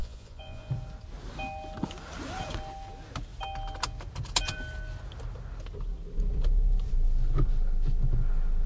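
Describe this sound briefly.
Cabin of a Kia Optima SW.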